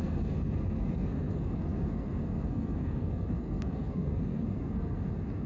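Loud, steady low rumble of an Airbus A319's jet engines and airflow heard inside the cabin during the takeoff run, easing slightly after a couple of seconds.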